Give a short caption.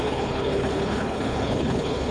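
Heavy-duty wrecker's diesel engine idling steadily.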